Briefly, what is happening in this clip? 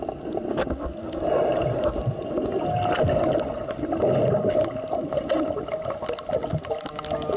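Underwater sound heard through a camera's waterproof housing: bubbling, rushing water over a steady hum.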